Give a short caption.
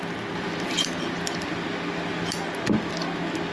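Kitchen shears snipping through raw lobster tail meat: a dozen or so sharp clicks of the blades closing at irregular intervals.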